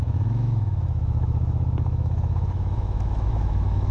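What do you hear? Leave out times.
ATV engine running as the machine drives along a dirt trail.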